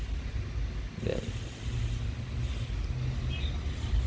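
Low steady background rumble, with a few faint short high chirps near the end.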